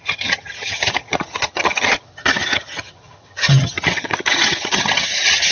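Paper and packaging being handled and unwrapped close to the microphone: a run of short crackles and rustles, then a denser stretch of crinkling about three and a half seconds in.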